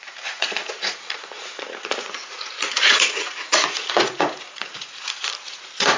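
Paperboard donut box being opened by hand: irregular crinkling and crackling of the cardboard flaps and a sticker seal pulled loose, loudest about three seconds in and again near the end.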